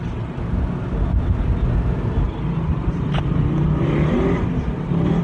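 Handling noise on a phone's microphone: a low rumble and uneven thumps as fingers and the fabric plush brush close to it, with a sharp click about three seconds in.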